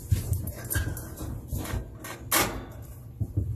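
Stainless steel Stanley Boil + Brew pot set down on a gas grill's burner grate with one sharp metal clank about two seconds in, after footsteps and a few light handling knocks.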